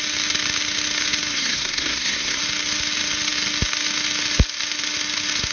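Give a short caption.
MIG welding arc running a fillet bead on a steel T-joint: a steady harsh crackle with a faint hum under it and a few sharp pops.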